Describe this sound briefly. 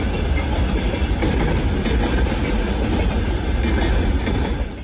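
Freight train rolling past.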